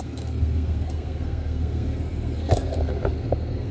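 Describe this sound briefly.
Low, steady rumble of approaching diesel freight locomotives, slowly growing louder.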